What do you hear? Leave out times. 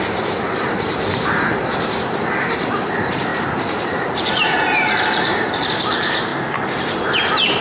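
Common mynas calling at a feeding of their young.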